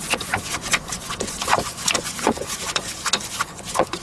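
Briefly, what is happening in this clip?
Gloved hands kneading a minced-meat meatloaf mixture, with breadcrumbs worked in, in a stainless steel bowl.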